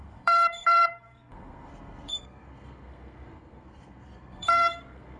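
An alarm system's outside siren speaker beeping in answer to a remote control: two short beeps, then about four seconds later a single slightly longer beep. These are the beeps that confirm the alarm being turned on and off by remote.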